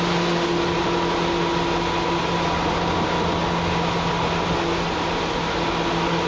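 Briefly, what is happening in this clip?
Seibu 2000 series electric train running, heard from aboard: a steady whine and hum from the motors and gears.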